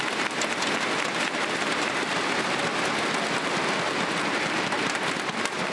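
Crowd of spectators banging inflatable thundersticks together: a dense, steady, loud clatter of rapid claps.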